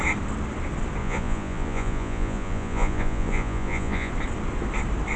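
Pencil sketching on paper: short scratchy strokes, some coming in quick runs, as lines are drawn.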